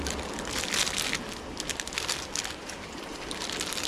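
Steady wind and sea noise around a small open boat, with a plastic food packet rustling as tofu is broken out of it by hand, mostly in the first second or so.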